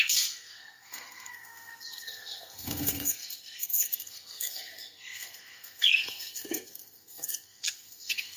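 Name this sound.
parrot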